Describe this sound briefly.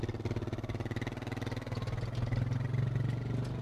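Honda quad bike's engine running as it drives off along a dirt farm track.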